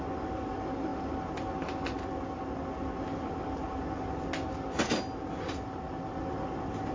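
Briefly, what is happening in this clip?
Electric blower on a coal forge running with a steady hum, with a few brief metal clanks.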